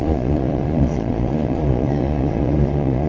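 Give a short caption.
Airbus A321 cabin noise while taxiing: a steady low rumble of the engines at idle and the airframe, with a few steady hums and occasional light clicks.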